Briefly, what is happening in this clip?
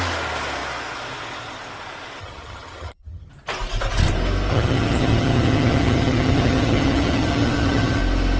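2021 Mercedes-Benz GLB 250's 2.0-litre turbocharged four-cylinder. A throttle blip dies away at the engine bay, and after a brief break the engine is heard at the exhaust, idling steadily.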